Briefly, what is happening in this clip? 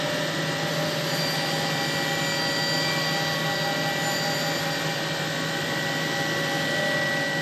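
CNC wood lathe running, its motor-driven sanding wheel sanding a spinning wooden spindle: a steady machine whine with a high-pitched tone over a lower hum.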